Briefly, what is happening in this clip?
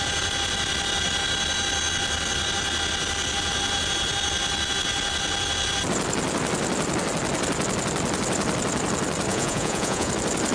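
Cabin noise of a CH-47F Chinook twin-turbine, tandem-rotor helicopter in flight: a steady high whine of the turbines and transmission over a low rotor rumble. The sound changes abruptly several times.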